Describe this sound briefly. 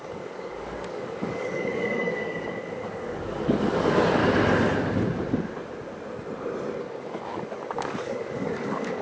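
Stadler FLIRT passenger train approaching and passing close by.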